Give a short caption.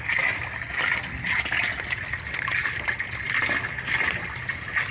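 Shallow pond water sloshing and splashing as netted tilapia flap about.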